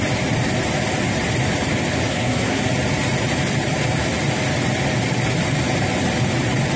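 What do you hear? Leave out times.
A steady, unbroken drone like a small engine running.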